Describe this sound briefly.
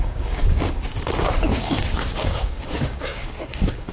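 Boxing gloves smacking punch mitts in quick runs of combinations, with footsteps shuffling on grass.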